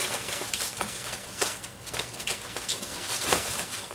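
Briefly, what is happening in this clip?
A litter of young Doberman puppies scrambling and pouncing over wood-shavings bedding: constant rustling and scratching of shavings and claws.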